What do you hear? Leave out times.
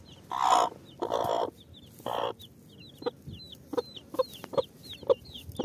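Chickens clucking.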